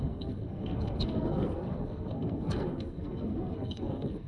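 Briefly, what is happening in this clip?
Bicycle rolling over cobblestones.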